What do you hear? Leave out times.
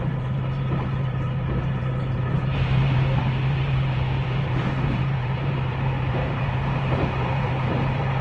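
Diesel railcar running along the line, heard from the cab: a steady low engine drone over the rumble of the wheels on the rails.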